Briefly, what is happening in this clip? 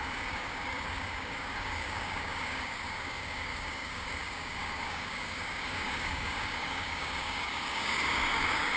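Shallow surf washing and rushing around a camera at water level, with wind rumbling on the microphone. The wash swells now and then, and a few sharp knocks come through.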